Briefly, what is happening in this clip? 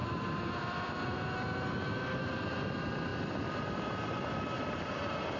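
Sur-Ron electric dirt bike's drive whine while riding.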